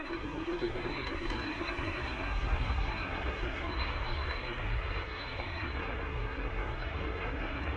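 Airbus A330-300's two GE CF6-80E1 turbofan engines running at low taxi thrust as the airliner turns onto the runway: a steady jet whine with a high held tone over a low rumble.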